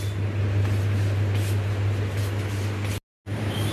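Supermarket background noise: a steady low hum under a wash of general noise, dropping out completely for a moment about three seconds in.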